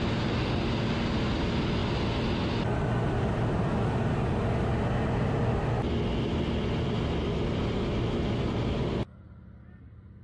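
Single-engine floatplane's engine and propeller, a loud steady drone heard from inside the cabin in flight. About a second and a half before the end it cuts off suddenly to a much quieter background.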